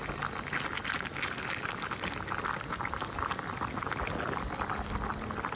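Pot of vegetables boiling on the stove: a steady bubbling with many small crackles and pops.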